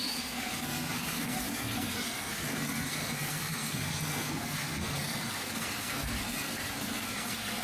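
Heavy rain falling steadily, an even hiss, with a low steady hum underneath it.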